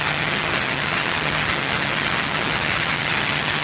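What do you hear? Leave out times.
Steady rain falling, an even hiss that holds without breaks.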